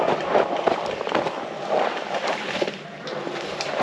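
Snow and dry forest litter crunching and crackling under movement over a snowy forest floor, with many sharp little snaps throughout.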